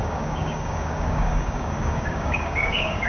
Shueilin Township, Yunlin - Small town
雲林縣(Yunlin County), 中華民國, 23 January 2012, ~17:00